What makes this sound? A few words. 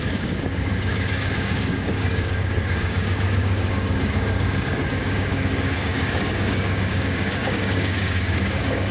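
diesel locomotive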